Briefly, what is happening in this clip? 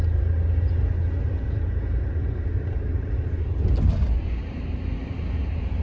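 Toyota Carina driving: its engine runs steadily under a low road rumble, heard from inside the cabin.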